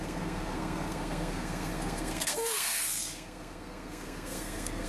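Tractor-trailer's diesel engine idling steadily. About two and a half seconds in, a click and a short sharp hiss of air from the truck's air brake system.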